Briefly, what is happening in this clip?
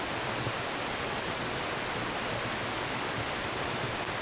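Wood fire burning: a soft, steady hiss with scattered sharp crackling pops.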